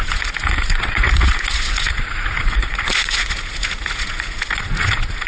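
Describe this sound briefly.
Snowboard riding through deep powder: a steady hiss of the board cutting and spraying snow, with low wind buffeting on the microphone and frequent short knocks and scrapes.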